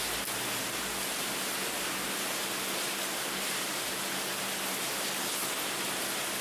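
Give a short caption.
Steady rain, an even hiss, with a few sharper ticks now and then.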